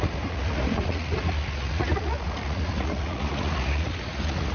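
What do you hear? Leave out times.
Running noise of a narrow-gauge train: a steady low rumble with many quick clicks and knocks, with wind on the microphone.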